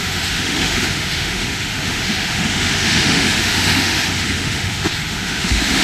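Small waves washing onto a pebble beach in a steady hiss, with wind rumbling on the microphone.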